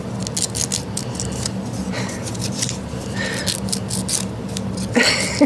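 Nail file scratching in short, irregular strokes across a capuchin monkey's toenails.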